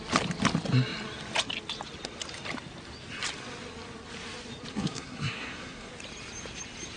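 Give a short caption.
An insect buzzing steadily, with scattered rustles, knocks and wet handling sounds from hands working a freshly killed fallow deer carcass.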